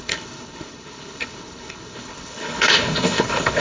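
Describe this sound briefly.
Pointed metal tool picking and scraping grout out of the joints between glass mosaic tiles, in short bursts of fine scratches and clicks.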